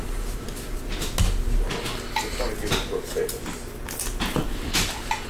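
Glossy Panini Prizm basketball cards being handled and flipped through by hand: a scattering of light clicks and taps as the stiff cards knock and slide against each other.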